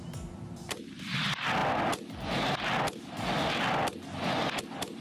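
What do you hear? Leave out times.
Magpul ACR rifle firing tracer rounds.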